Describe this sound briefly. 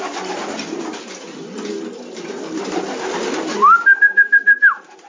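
Racing pigeons cooing, a low murmur.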